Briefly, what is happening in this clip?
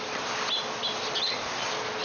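Small songbirds chirping in short scattered calls, with a faint steady hum underneath.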